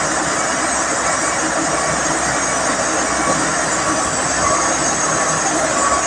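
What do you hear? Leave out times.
Heavy diesel machinery running steadily, a dense mechanical noise with a strong hiss.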